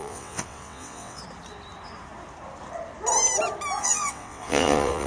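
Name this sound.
dog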